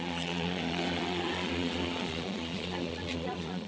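A nearby engine running steadily at idle with a low, even hum.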